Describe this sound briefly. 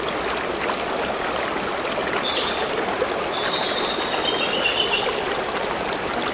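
Steady rushing of a flowing stream.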